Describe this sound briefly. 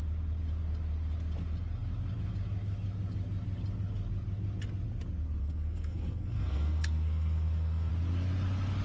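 1957 Ford Thunderbird's V8 engine running with the car under way, a steady low drone with road noise and a few faint ticks.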